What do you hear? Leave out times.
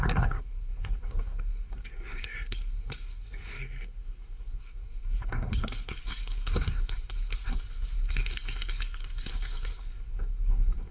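Rustling movement and low wind rumble on a body-worn camera.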